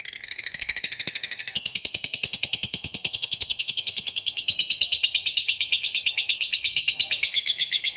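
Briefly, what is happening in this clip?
Lovebird giving a long ngekek.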